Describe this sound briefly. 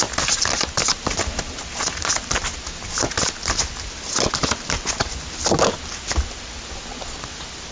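Tarot cards being shuffled by hand.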